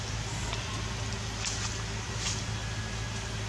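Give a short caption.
Steady low engine-like hum.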